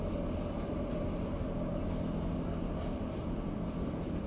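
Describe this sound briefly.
Tokyo Metro Marunouchi Line 02 series subway train running between stations: a steady rumble of wheels on rail.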